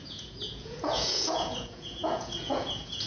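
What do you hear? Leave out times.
Chickens clucking in short calls.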